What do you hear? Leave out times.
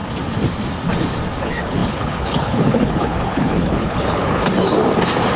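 Narrow-gauge light-engine train led by diesel locomotive DH5, with two small steam locomotives coupled behind, rolling slowly toward the listener and passing close by. The engine and the wheels on the rails grow steadily louder, with scattered clicks from the track.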